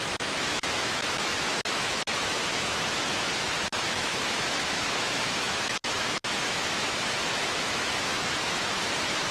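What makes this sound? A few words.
tape static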